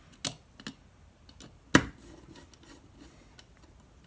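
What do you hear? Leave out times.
Light clicks and taps of a screwdriver and wire at the screw terminals of a relay.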